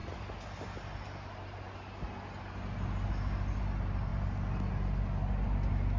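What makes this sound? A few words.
truck engine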